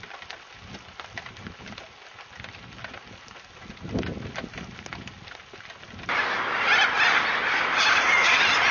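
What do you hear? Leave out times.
A flock of long-billed corellas screeching and squawking together in a loud, dense chorus.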